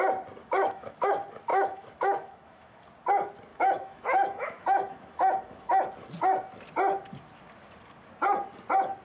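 A dog barking over and over at about two barks a second, each bark short and ringing at much the same pitch, with a brief pause about two and a half seconds in and another near the end.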